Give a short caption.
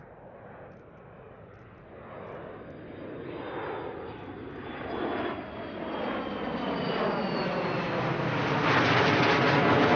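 Sukhoi Su-22 Fitter's single AL-21F-3 turbojet on a low display pass. The jet noise swells, with a high whine falling in pitch as the aircraft approaches, is loudest as it goes by.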